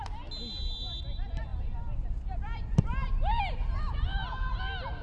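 Footballers' shouts and calls across the pitch during play, indistinct, over a low rumble. A short high steady tone comes about half a second in and a single sharp knock about two and a half seconds in.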